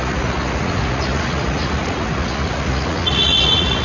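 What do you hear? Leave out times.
Steady road traffic noise rising from the street below.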